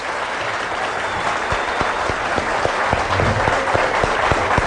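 Studio audience applauding steadily, many hands clapping.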